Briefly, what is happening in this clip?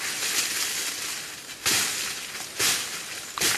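Leafy branches being chopped with a machete and dragged through dense foliage: irregular sharp chops and snapping stems over steady rustling of leaves.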